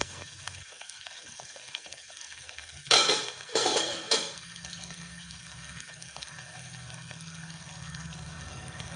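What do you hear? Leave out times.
Batura dough deep-frying in hot oil in a deep pan, the oil sizzling and crackling steadily.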